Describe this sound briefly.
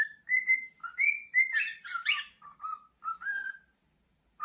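Male cockatiel singing: a string of clear whistled phrases made of short notes and quick upward-sweeping whistles, repeated with brief pauses between.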